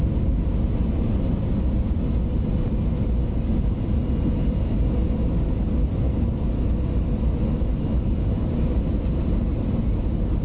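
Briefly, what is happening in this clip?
Jet airliner cabin noise heard from inside the cabin: a steady, loud low rumble of engines and airflow with a faint constant hum, unchanging throughout.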